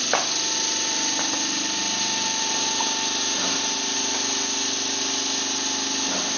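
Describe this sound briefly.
Bridge saw's large water-cooled circular blade cutting through a stone slab: a steady, high grinding hiss over a constant motor hum.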